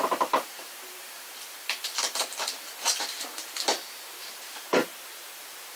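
Small scratchy clicks and crackles of a weeding hook picking tiny pieces of adhesive vinyl off the backing sheet: a crackly burst at the start, a run of quick ticks in the middle, and two sharp taps about three and a half and four and a half seconds in.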